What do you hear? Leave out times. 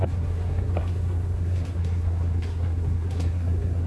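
Aero Commander Darter's single piston engine and propeller running steadily, a loud, low drone heard inside the small cabin.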